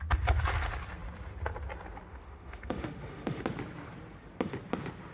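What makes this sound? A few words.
fireworks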